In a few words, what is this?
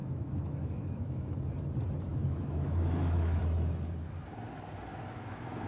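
car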